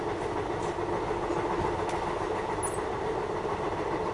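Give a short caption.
Express passenger train running, heard from inside a coach: steady wheel and rail noise as it leaves the station.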